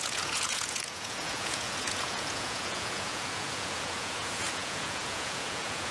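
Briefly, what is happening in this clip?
Steady rushing hiss.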